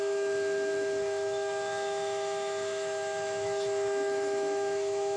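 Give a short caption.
CNC router spindle running with a steady high whine while its bit mills a pocket in a wooden board, over a hiss of cutting noise.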